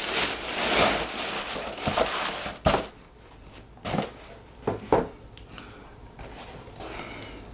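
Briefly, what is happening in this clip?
Tissue paper crinkling and rustling as it is pulled out of a shoebox.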